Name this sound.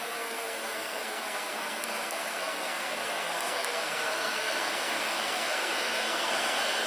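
train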